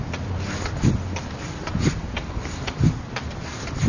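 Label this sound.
footsteps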